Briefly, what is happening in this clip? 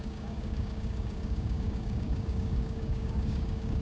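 Steady mechanical hum from the Slauerhoffbrug tail bridge's lifting machinery as its deck swings down, over a low, uneven rumble.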